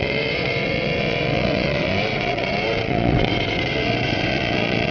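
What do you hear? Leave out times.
ČZ 250 two-stroke motocross motorcycle engine running hard while towing a skier.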